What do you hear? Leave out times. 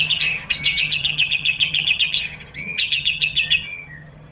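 White-rumped shama (murai batu) singing loudly.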